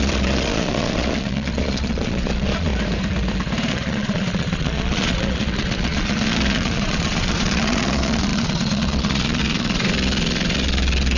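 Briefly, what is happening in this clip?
Small-engine minibike running loudly, with a fast, steady firing beat.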